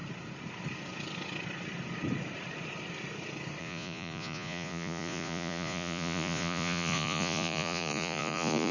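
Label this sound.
freight train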